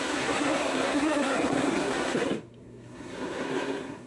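OO gauge model train running past on the track, wheels rattling over the rails with a small motor's whirr. Loud until about two and a half seconds in, where it drops off suddenly, then builds again near the end.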